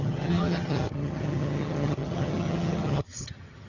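Steady engine drone and road noise inside a moving city bus, in three abrupt cuts of about a second each. It then drops to a much quieter passage with one brief hiss.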